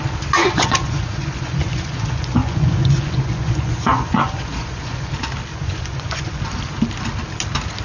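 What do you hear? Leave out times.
Metal cooking pot and its lid clinking as they are set onto a wood-burning rocket stove: a few sharp clinks.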